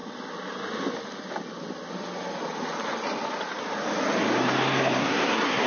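Mahindra XUV500 AWD's diesel engine working hard as the SUV climbs a steep dirt slope, tyres spinning and scrabbling in loose soil. The noise grows steadily louder as it comes close, loudest near the end.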